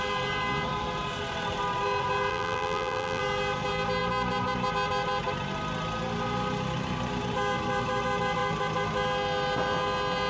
Bd Baudouin, Bruxelles, Belgique - European demonstration of Taxi drivers against Uber
Horns, klaxons.
Tech Note : Sony PCM-M10 internal microphones.
Brussel-Hoofdstad - Bruxelles-Capitale, Région de Bruxelles-Capitale - Brussels Hoofdstedelijk Gewest, België / Belgique / Belgien, 8 September 2022, 12:00